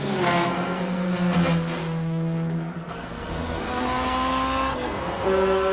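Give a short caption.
Modified Honda Civic engines at high revs under hard acceleration, a loud pitched engine note held high.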